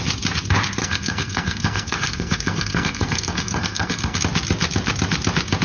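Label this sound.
hand fan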